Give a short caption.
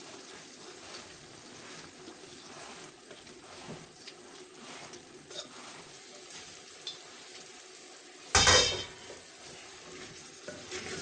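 Onion-tomato masala frying and sizzling in oil in a clay handi while it is stirred with a spoon.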